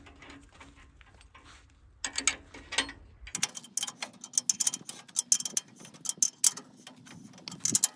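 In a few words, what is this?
spanner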